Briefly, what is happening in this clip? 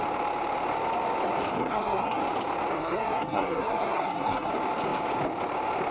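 Backhoe engine running steadily while the boom works the bucket, with a steady high whine that wavers slightly in pitch.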